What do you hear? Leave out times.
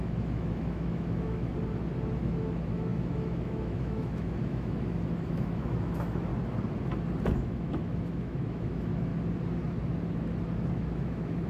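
NJ Transit Bombardier bilevel commuter train standing at the platform, its onboard equipment giving a steady low hum and drone.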